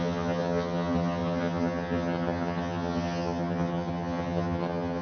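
Lake water lapping gently, under a steady low hum.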